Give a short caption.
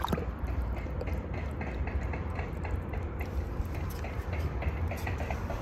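A camera dipped into pool water.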